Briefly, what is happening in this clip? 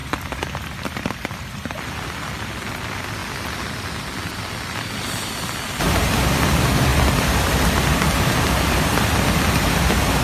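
Heavy rain and rushing stormwater, a steady noise that steps louder and quieter from shot to shot.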